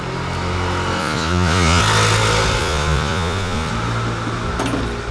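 A motor vehicle's engine running close by on the street. Its low note swells to its loudest about one and a half seconds in, then eases off.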